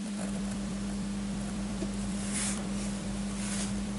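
Pioneer SX-590 stereo receiver playing through loudspeakers with no signal: a steady low hum, with two brief bursts of scratchy noise about halfway through as the volume knob is worked. The scratching is the sign of what the technician suspects may be a dirty volume control potentiometer.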